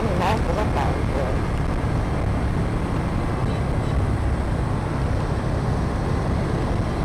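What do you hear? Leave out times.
A motorbike riding through city traffic: steady engine and road noise, heavily mixed with wind rushing over the microphone.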